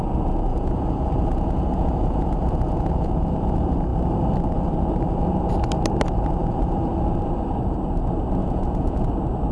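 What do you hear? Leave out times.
Steady engine and road noise inside a semi truck's cab at highway speed.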